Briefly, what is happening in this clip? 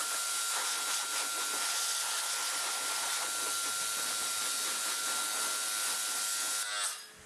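Pressure washer spraying water onto a truck's soapy tyre and chrome wheel.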